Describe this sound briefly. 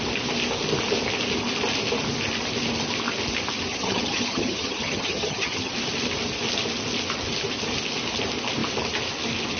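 Steady rain falling, an even continuous hiss.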